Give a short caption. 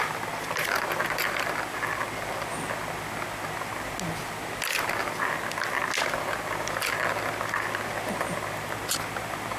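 A cat pawing at a plastic ball-track tower toy: irregular sharp plastic clicks and knocks as its paw strikes the balls and track, with the balls rattling and rolling around the tracks in between.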